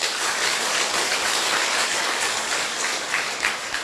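An audience applauding, starting at once and dying away near the end.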